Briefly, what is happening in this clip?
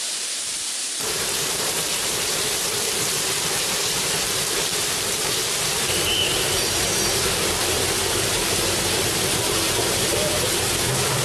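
Rain falling, a dense steady hiss whose character changes abruptly several times, as the sound cuts from one rain recording to another.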